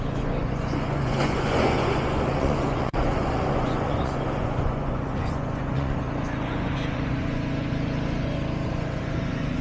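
Seaside ambience: small waves washing and breaking against the sea wall, with a louder swell about one and a half seconds in, over a steady low motor hum.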